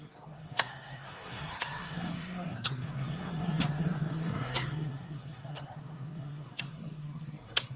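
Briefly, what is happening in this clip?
Vocal mimicry of a clock ticking.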